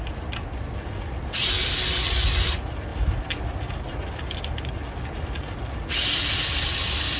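Electric screwdriver running in two short spells, about a second and then about a second and a half, backing out the screws of an old wired doorbell, with small clicks of handling in between.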